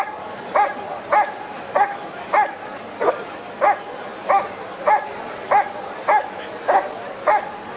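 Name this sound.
dog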